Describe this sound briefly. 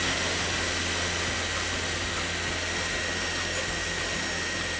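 Bandit SG-75 stump grinder running with its cutter wheel spinning.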